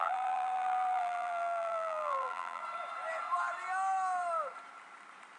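A voice over a PA system giving two long, drawn-out shouted calls, each held at one pitch and falling off at its end; the second begins about three seconds in.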